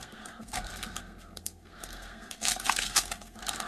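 Wrapper of an O-Pee-Chee hockey card pack crinkling in the hands as it is torn open, faint at first and louder crackling in the last second and a half.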